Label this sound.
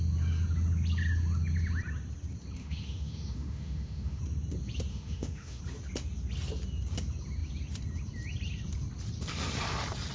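birds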